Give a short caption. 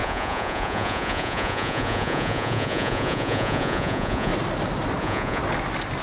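Automatic car wash heard from inside the car.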